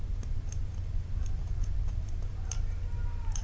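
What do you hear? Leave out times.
Lock pick and tension wrench working the pins of a brass Sesamee padlock: faint scattered ticks and scrapes of metal on metal.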